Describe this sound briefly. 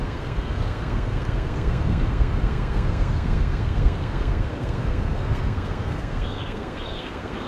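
River water rushing steadily.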